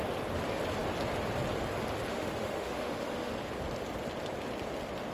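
Very heavy rain falling steadily on open farmland, an even hiss of the downpour.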